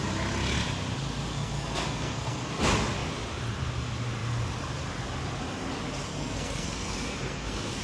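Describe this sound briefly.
Road traffic with a vehicle engine running close by, a steady low hum.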